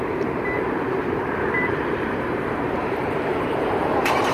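Steady outdoor background noise with faint short beeps about once a second in the first two seconds. Near the end, a sharp click and the 2013 Lexus RX 350's V6 cranking and catching, triggered by a remote start from the factory key fob.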